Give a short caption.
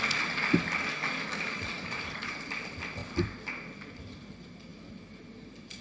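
Audience applauding.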